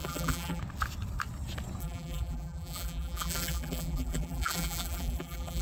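Go-kart seatbelt buckle and latch plate being handled, giving a few scattered plastic and metal clicks and knocks; the sharpest comes a little past the middle.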